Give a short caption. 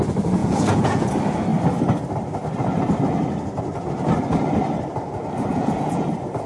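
A train running along the track, its wheels clattering over the rail joints with a steady rumble.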